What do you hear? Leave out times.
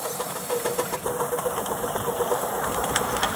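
Miniature steam locomotive running along the track: steam hissing with a run of sharp clicks from the engine and wheels, getting steadily louder as it comes closer.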